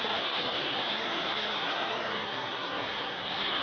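Small surf waves breaking and washing up onto a sandy beach, a steady hiss of moving water.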